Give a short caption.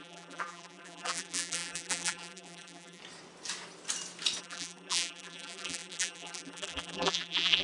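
A dog eating from a bowl.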